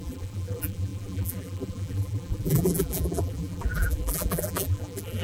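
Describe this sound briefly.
Small screwdriver clicking and tapping against the screws of a hard drive's controller board as the board is screwed back on: a dozen or so light, sharp metal clicks at irregular intervals.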